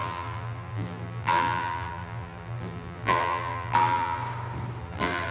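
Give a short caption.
Pickleball rally.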